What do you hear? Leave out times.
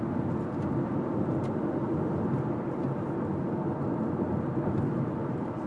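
Car engine and road noise heard from inside the cabin as the car pulls away and gathers speed.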